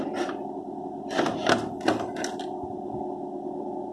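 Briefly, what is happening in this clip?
Plastic case of a TP-Link Archer C1200 WiFi router knocking and clicking as it is handled and turned around.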